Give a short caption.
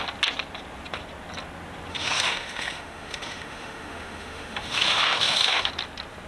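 Bamboo poles being pulled from a pile and laid on dry dirt ground: four short scraping, rustling bursts with light clattering knocks.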